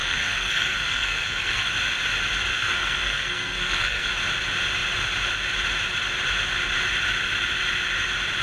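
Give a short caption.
Sport motorcycle riding at a steady cruise: loud wind rush over the onboard camera's microphone over the engine's steady hum.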